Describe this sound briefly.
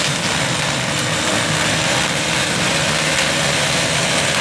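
Racing quad bike engines revving, the pitch rising and falling with the throttle.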